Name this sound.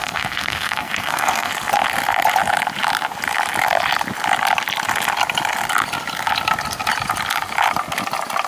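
water pouring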